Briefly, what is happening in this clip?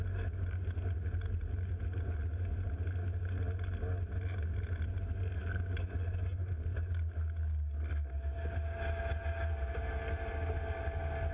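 Mersey-class all-weather lifeboat under way at speed: a steady low drone from its twin diesel engines, with water rushing along the hull.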